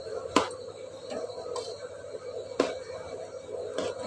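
A knife stabbing small holes into whole brinjals in a steel plate, with a few sharp clinks spread irregularly through it, over a steady faint hum.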